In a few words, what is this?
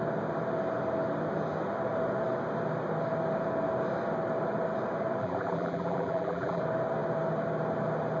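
lighter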